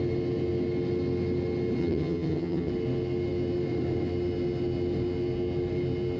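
Boeing 717's two rear-mounted Rolls-Royce BR715 turbofans running at takeoff power during the takeoff roll, heard inside the cabin right beside the engine. It is a loud, steady engine noise with several fixed tones and a thin high whine.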